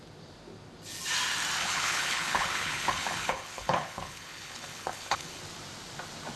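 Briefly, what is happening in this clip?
Crepe batter sizzling in a hot nonstick frying pan.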